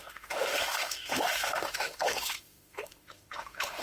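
A hooked piau thrashing at the water's surface: irregular splashing and sloshing for about two and a half seconds, then a few smaller splashes near the end.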